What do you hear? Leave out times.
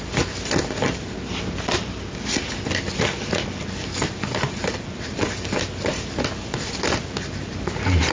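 A tarot deck being shuffled and handled by hand.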